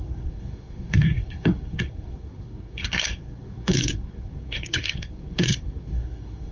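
Sealing wax beads being picked out of a plastic compartment box with tweezers and dropped into a metal melting spoon: a series of light clicks and small clatters, about seven in all.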